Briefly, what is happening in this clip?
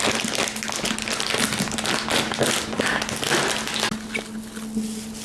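Crinkling and rustling handling noises with small clicks and knocks during food preparation, over a steady hum.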